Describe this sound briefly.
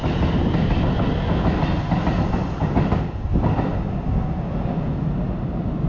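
Shin-Keisei Line electric train running past on the track, a steady rumble of wheels on rails.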